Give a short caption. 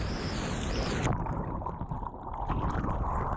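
Loud crashing and rushing of a big whitewater rapid as the canoe punches through a breaking wave.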